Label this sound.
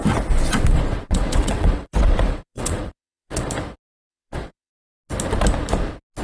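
computer keyboard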